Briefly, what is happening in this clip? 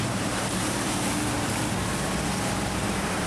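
Boat engines running with a steady low hum under a continuous rush of wind and choppy water, heard from the deck of a moving boat.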